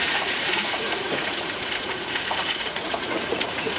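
Vegetables sizzling in a hot wok as they are stir-fried, a steady hiss that is loudest at the start, with a few light clicks.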